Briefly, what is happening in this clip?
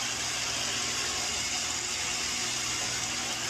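Robot vacuum cleaner running steadily, with two short sounds over its noise.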